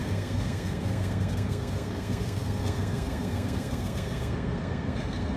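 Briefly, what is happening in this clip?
Electric gear motor of a welding positioner running steadily, driving the worktable's rotation through its gearbox: an even low hum.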